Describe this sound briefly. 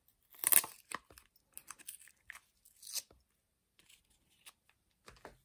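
Plastic packaging of a tempered-glass screen protector kit being opened and handled: irregular sharp crackles and clicks from the clear plastic case, and tearing as the protector and cleaning-wipe sachets are taken out.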